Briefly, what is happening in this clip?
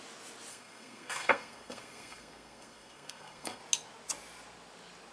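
Metal hand tools, a small screwdriver and a pair of pliers, clinking and knocking against a tabletop while being handled: a handful of scattered sharp clicks.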